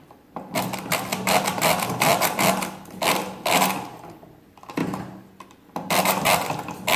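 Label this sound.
mechanical calculator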